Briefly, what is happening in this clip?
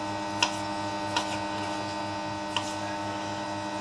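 Kitchen knife slicing cherry tomatoes on a wooden chopping board: a handful of light, irregular taps of the blade on the board.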